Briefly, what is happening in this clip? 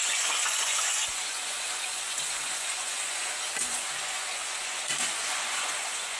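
Raw boneless chicken pieces dropped into hot oil.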